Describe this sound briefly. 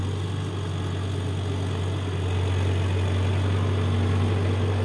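CASE backhoe loader's diesel engine running.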